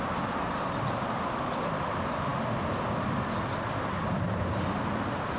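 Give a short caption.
Steady high-pitched insect chorus over a faint outdoor hiss, with no clear bird calls standing out.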